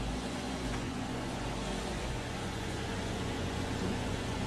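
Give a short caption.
Car engine running.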